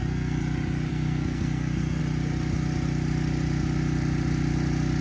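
Portable gasoline generator running steadily at a constant engine speed, one unchanging engine note.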